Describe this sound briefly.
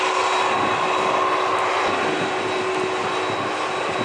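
Boeing 767 twin jet engines running steadily at low thrust, a continuous roar with a high steady whine, as the airliner sits lined up on the runway.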